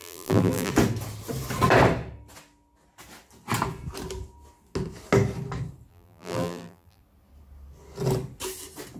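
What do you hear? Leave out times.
Table saw running and cutting along the edge of a board held in a plywood jointing jig sled, a steady high whine over the cut.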